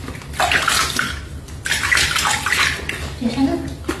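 Water splashing and sloshing in a plastic basin as hands wash a baby monkey, in two bursts, the second near the middle.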